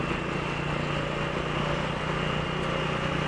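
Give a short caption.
Motorcycle engine running steadily while riding at cruising speed, with wind and road noise.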